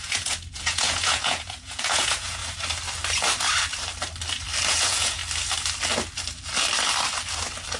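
Plastic packaging rustling in irregular bursts as hands unwrap a small wrapped item.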